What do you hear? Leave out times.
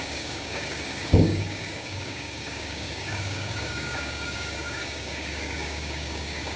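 Whole bakoko (sea bream) frying in hot oil in a pan.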